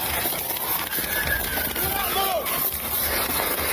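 A police body-worn camera jostling as the officer runs through brush, with rustling undergrowth and footfalls. Over it come drawn-out shouted voices, a long call rising then falling in pitch near the middle.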